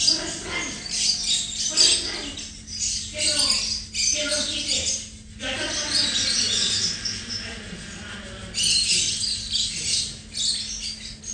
Carrer de les Eres, Masriudoms, Tarragona, Spain - Masriudoms Gathering of Elders & Birds
Recorded on a pair of DPA 4060s and a Marantz PMD661